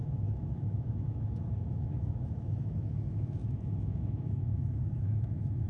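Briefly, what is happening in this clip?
Steady low rumble inside the cabin of an Airbus A350-900 climbing out after takeoff: engine and airflow noise heard from a window seat near the wing.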